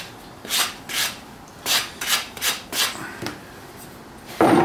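Cut end of a half-inch copper pipe being smoothed with quick back-and-forth abrasive strokes, about two or three a second, taking off the sharp edge. Near the end comes one louder scrape or knock.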